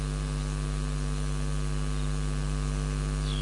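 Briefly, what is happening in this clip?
Steady electrical hum, made of several low, even tones that run throughout. Over it come a handful of short, high bird calls that fall in pitch.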